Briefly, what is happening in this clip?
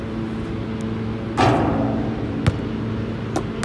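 A basketball bouncing on an asphalt court and striking the rim and backboard during free throws: scattered sharp knocks.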